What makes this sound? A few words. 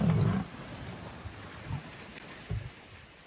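lion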